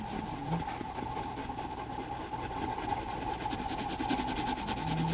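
Grey coloured pencil shading on drawing-pad paper: quick back-and-forth strokes making a quiet, rapid scratching, over a faint steady hum.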